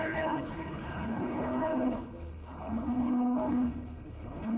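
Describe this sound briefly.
Beef cattle mooing in the pens, about four long, drawn-out calls one after another.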